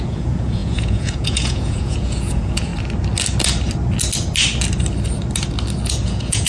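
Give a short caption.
Small plastic parts of a transforming toy ambulance clicking and snapping as they are folded into robot form.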